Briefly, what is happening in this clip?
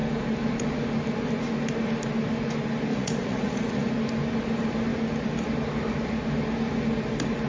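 Sparse small metallic clicks and ticks of a hook pick and tension wrench working the pin stacks inside an ASSA Ruko Flexcore high-security cylinder, over a steady low hum.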